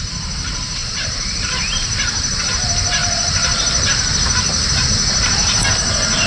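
Outdoor morning ambience: many short bird chirps and brief calls, scattered irregularly, over a steady high hiss and a low rumble of wind on the microphone.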